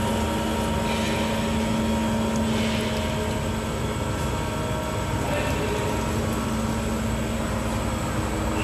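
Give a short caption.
IMET X-Tech 410 horizontal metal band saw running, a steady mechanical hum holding a few constant tones.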